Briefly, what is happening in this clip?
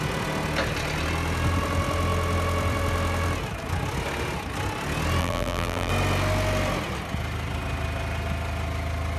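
Komatsu 3-ton forklift engine idling steadily.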